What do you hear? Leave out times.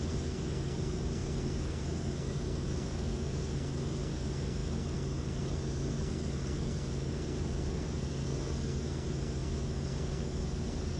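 Helicopter in steady flight heard from inside the cabin: a loud, constant engine and rotor drone with a deep, unchanging hum.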